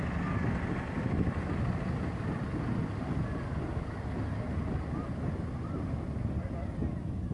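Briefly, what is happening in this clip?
Diesel engines of a float lorry and a fire engine running as they pass slowly close by, a steady low rumble, with spectators chatting.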